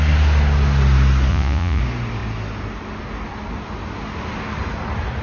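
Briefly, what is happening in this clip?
A vehicle passing close by.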